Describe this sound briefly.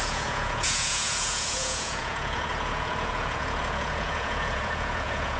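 2006 Western Star truck tractor's diesel engine idling steadily.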